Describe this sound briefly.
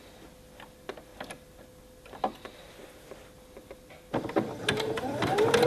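Electric sewing machine stitching through thick knitted fabric in three short runs, each starting with a rising whine as the motor speeds up, with clicks and handling noises between runs. The machine feeds the heavy knit without straining.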